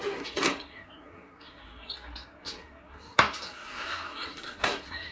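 Kitchen knife cutting through a blanched cabbage leaf and knocking on a wooden cutting board: three sharp knocks, the loudest about three and a half seconds in.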